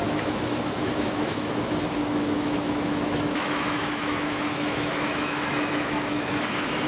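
Steady factory machinery noise with a constant hum and scattered clicks and clatter. It changes abruptly about three and a half seconds in and again near the end.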